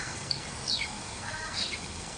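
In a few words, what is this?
bird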